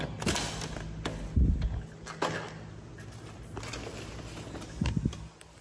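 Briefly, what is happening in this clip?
A series of knocks and clicks and a few dull thumps.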